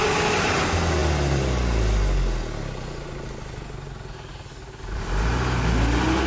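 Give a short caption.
Mitsubishi Fuso truck's diesel engine working hard as the truck climbs through deep mud.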